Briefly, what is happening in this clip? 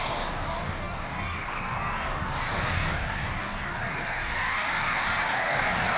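Highway traffic going past close by.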